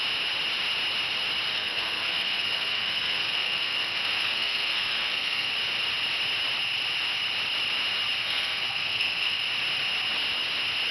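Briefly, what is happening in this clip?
Steady, loud rush of wind and road noise from an electric motorcycle with an EnerTrac hub motor cruising at highway speed. There is no engine sound, and the noise holds level with no change in speed.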